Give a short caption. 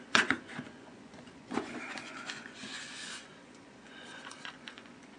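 Plastic parts and a one-handed bar clamp being handled: four short sharp clicks, spaced irregularly, with faint rubbing in between, as a PCV valve is lined up in the clamp to be pressed into its hose tube.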